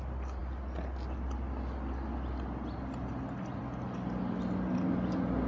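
Close-mic chewing of a mouthful of food, with many small crackling clicks, over a steady low hum.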